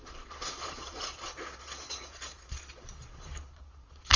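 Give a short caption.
Small metal charms jingling and clinking as they are handled.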